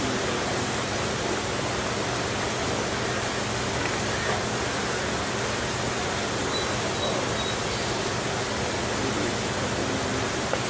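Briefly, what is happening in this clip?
Steady outdoor background hiss with a few faint ticks.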